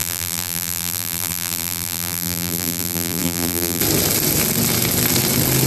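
Smash burger patties topped with cheese sizzling on a flat-top griddle: a steady frying hiss from fat on the steel, which is still hot after the burners were shut off.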